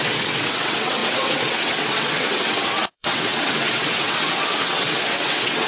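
Heavy tropical downpour: a steady hiss of rain pouring onto pavement. The sound cuts out for a split second about three seconds in.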